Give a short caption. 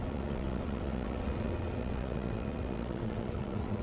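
Robin DR400/180's four-cylinder Lycoming engine and propeller droning steadily at power, heard inside the cockpit through the headset microphone.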